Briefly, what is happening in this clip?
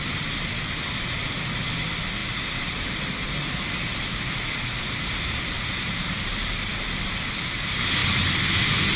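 Steady hiss, with no clear single source.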